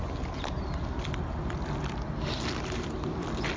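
Footsteps on lava-rock gravel: a few scattered clicks and scuffs over a steady low rumble.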